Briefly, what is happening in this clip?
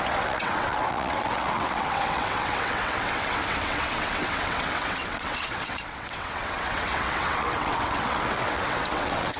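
Steady rushing background noise.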